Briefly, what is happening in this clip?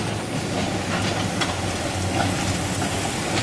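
Tram approaching and passing on a curve.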